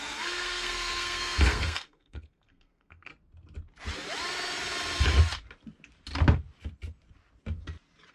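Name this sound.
cordless drill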